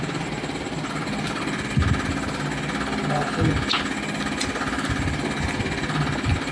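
Soft eating sounds of someone eating by hand, with a few short knocks, over a steady low mechanical buzz, most likely a motor.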